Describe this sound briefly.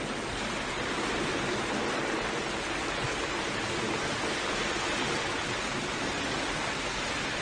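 Heavy rain pouring steadily on a car, a continuous even hiss that does not change.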